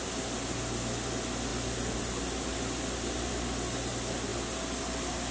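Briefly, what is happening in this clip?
Steady hum and hiss of a powered-up Nakamura-Tome WT-300 CNC turning/milling center standing idle.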